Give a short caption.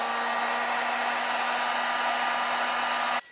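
Electric heat gun blowing hot air onto heat-shrink tubing.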